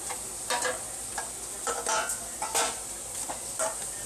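Leaking water dripping onto a kitchen counter and stainless-steel sink, in short irregular ticks and plinks over a steady hiss. The water is coming through from the flat above.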